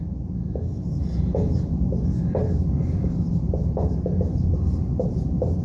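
Dry-erase marker writing on a whiteboard: a string of short, irregular squeaks and taps from the pen strokes, starting about half a second in, over a steady low room hum.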